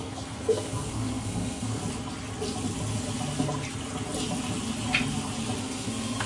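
Bathroom tap running steadily into the sink, with a few short knocks along the way.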